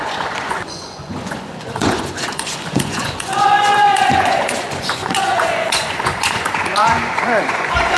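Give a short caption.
Table tennis rallies: the celluloid ball clicking off the players' bats and bouncing on the table in quick, irregular series of sharp clicks.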